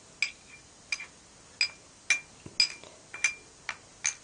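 A fork clinking against a cup of water as fizzy candies are stirred in: about nine short, ringing clinks, roughly two a second.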